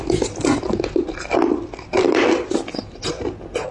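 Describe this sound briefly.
A person biting and chewing chunks of hard ice.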